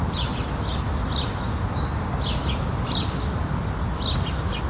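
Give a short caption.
Outdoor ambience.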